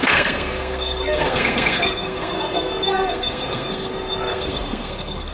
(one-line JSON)
{"title": "Medellín, Belén, Medellín, Antioquia, Colombia - MetroPlus, recorrido estacion Los Alpes - La Palma.", "date": "2022-09-17 05:00:00", "description": "Es un paisaje muy contaminado auditivamente, donde hace alarde el constante bullicio humano y la maquinaria destinada para el transporte. Lo cual opaca casi totalmente la presencia de lo natural y se yuxtapone el constante contaminante transitar humano.", "latitude": "6.23", "longitude": "-75.60", "altitude": "1528", "timezone": "America/Bogota"}